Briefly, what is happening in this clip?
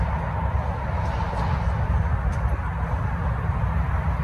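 Distant tree-clearing machinery running as a steady low hum with a faint steady whine above it.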